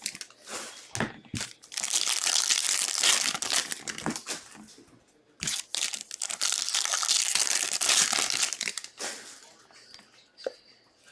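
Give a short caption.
Plastic wrapper of a football card pack crinkling and tearing as hands open it, in several long bursts.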